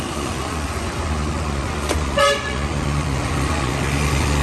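Steady low rumble of motor traffic, with a sharp click and then one short vehicle-horn toot about halfway through.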